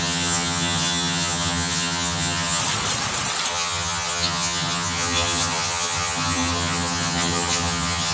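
Heavy rain pouring onto a flooded road and pavement, a steady hiss of drops splashing into standing water. A low rumble sits under it for the first few seconds, then fades.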